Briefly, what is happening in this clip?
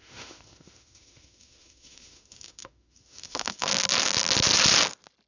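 A plastic bag rustling and crinkling as it is handled.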